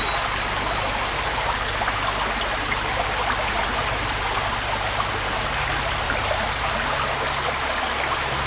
streams, Small streams
Zoom H6 XY